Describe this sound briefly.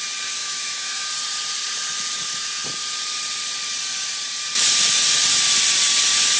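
Electric angle grinder with a sanding disc running at speed with a steady high whine.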